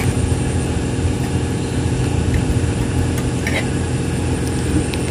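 Steady low mechanical hum, as of a motor running, with a couple of faint clicks.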